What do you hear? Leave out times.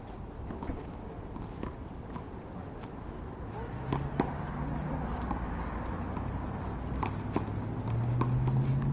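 Sharp smacks of a rubber handball being hit by hand and rebounding off a concrete wall, scattered and uneven, with footsteps on the asphalt court.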